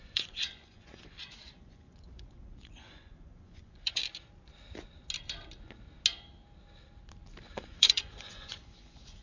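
Scattered light clicks, scrapes and rattles of fishing tackle and a freshly caught fish being handled, over a low steady rumble.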